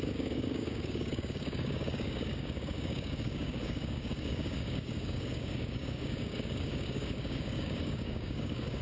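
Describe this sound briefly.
Motorcycle engine running steadily while riding, a dense low rumble with no marked revving.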